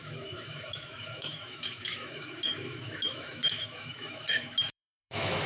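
Metal teaspoon stirring food colour in a small cut-glass bowl, clinking against the glass about nine times in four seconds with a short bright ring after each tap. The clinking stops suddenly near the end.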